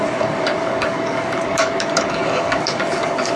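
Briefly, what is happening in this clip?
Scattered sharp metallic clicks and taps as a thin steel tube is handled in a milling machine's vise and beside its chuck.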